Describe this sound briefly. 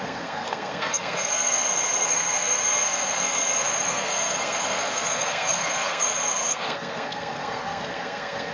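Metal lathe running, turning a metal shaft under a cutting tool. A steady machine noise.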